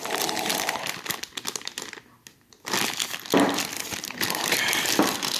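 Clear plastic zip-top bag crinkling as it is handled, in two spells with a short silent pause between them. A single sharp knock comes about three and a half seconds in.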